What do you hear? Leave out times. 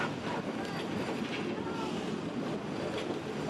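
Open-sided passenger car of a train rolling down curving track: a steady rumble and clatter of wheels on the rails, with a few short squeals from the wheels.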